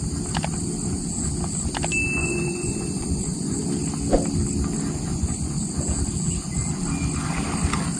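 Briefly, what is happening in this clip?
Steady chorus of insects: several high, even trills sound at once without a break, one of them finely pulsed. A few faint clicks are scattered through.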